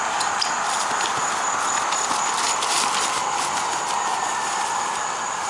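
Footsteps of a person sprinting and shuffling across a grass lawn, a few soft thuds standing out, over a steady high-pitched insect trill.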